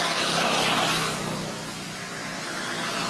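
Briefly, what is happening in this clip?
A vehicle passing by.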